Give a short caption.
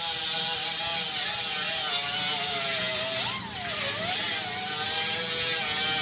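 Pneumatic die grinder with a small abrasive wheel grinding down weld seams on sheet steel, a whine over a hiss whose pitch wavers as the wheel is pressed into the metal.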